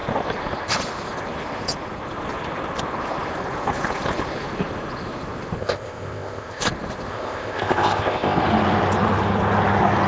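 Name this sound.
background noise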